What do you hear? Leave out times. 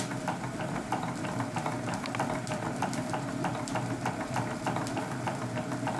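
Homemade Stirling (hot-air) engine running steadily, its linkage and flywheel giving a fast, even patter of small mechanical clicks over a constant hum.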